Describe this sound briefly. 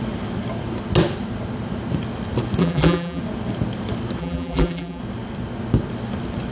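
Scattered small metallic clicks and taps from a Schlage large-format interchangeable lock core being handled and worked apart with a small pick tool.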